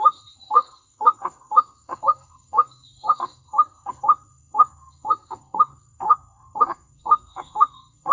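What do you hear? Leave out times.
White-breasted waterhen (ruak-ruak) call.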